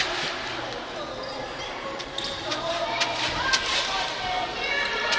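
A basketball bouncing on a hardwood gym floor, at irregular intervals, with the echo of a large hall. Voices sound faintly in the background.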